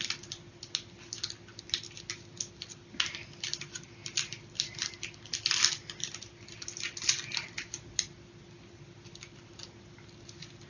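Plastic wrapper of a Toxic Waste sour candy crinkling as it is picked open by hand: a rapid, uneven run of crackles that stops about three seconds before the end.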